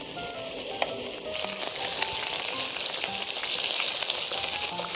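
Beef intestines (gopchang and daechang) sizzling and spitting fat as they grill, with a few sharp pops; the sizzle grows louder about one and a half seconds in.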